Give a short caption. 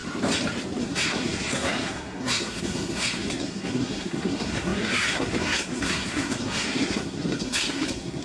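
Milking parlour machinery running: a steady low rumble with frequent irregular hisses and clacks from the milking units as teat-cup clusters are handled and attached to the cows.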